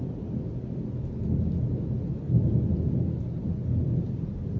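Thunder rolling in a long low rumble that swells in waves, loudest about two and a half seconds in.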